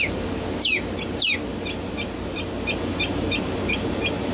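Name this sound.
chick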